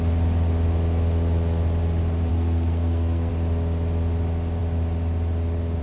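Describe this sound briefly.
ATR 72 turboprop's engines and six-blade propellers running with a steady, even-pitched low drone, fading slowly as the aircraft moves away along the runway.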